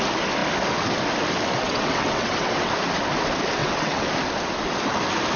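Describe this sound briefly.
River water rushing steadily: an even, unbroken wash of water noise with no change in level.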